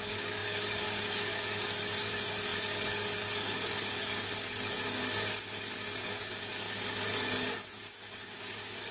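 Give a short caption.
Chinese mini lathe running with a steady high whine while a parting tool is fed into a spinning brass bar.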